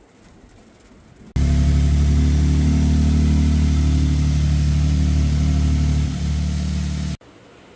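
Toyota Tundra's twin-turbo 3.5-litre V6 running at a steady idle. It comes in abruptly about a second in and cuts off sharply about a second before the end.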